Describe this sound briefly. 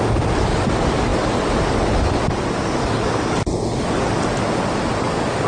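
Steady rushing of water falling over the creek's rock ledges, an even hiss with no pauses, under an uneven low wind rumble on the microphone.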